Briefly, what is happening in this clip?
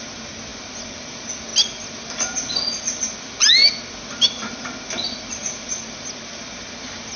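Canaries peeping and chirping: short thin high squeaks scattered irregularly.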